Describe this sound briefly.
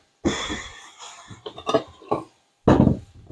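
Kitchen clatter of dishes and utensils being handled and put away: scattered knocks and clinks with quiet gaps between them.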